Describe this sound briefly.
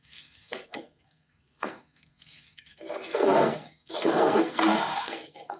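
A spatula scraping and clinking against a metal pan as fried rice is stirred and tossed.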